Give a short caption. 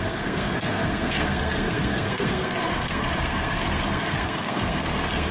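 Shrimp and vegetables simmering and bubbling in sauce in a frying pan, with a spatula stirring and now and then tapping against the pan.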